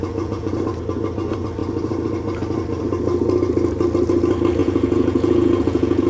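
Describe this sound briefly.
1992 Johnson 48 hp two-stroke outboard running.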